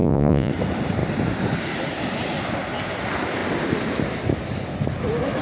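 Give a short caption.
Small waves breaking and washing up on a sandy beach, with wind rumbling on the microphone.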